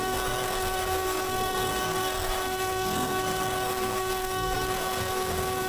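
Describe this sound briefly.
Steady, faint electrical hum made of several whining tones over a soft hiss: the background noise of the recording chain, with no speech.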